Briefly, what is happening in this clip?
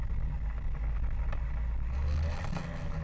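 Motorcycle engine running while the bike rides slowly, picked up by a camera mounted on the bike, with a loud, steady low rumble.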